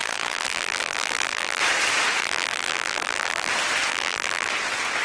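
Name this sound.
audience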